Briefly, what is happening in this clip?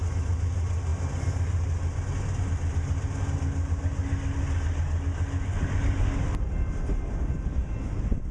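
CSX freight train passing close, its diesel locomotives rumbling steadily.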